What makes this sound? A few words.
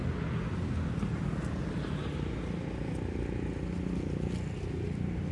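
vehicle engine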